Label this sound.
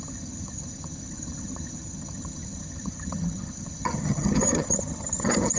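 bird nestlings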